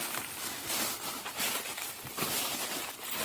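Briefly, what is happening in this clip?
Footsteps rustling and crunching through dry fallen banana leaves, with irregular steps.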